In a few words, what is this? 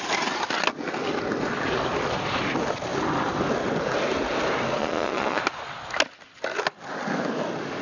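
skateboard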